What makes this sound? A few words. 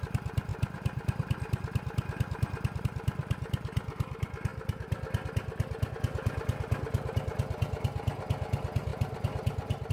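generator engine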